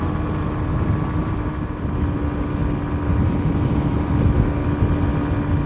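Kawasaki Ninja 125's single-cylinder four-stroke engine holding a steady drone at motorway cruising speed, heard on board under heavy wind rush on the microphone.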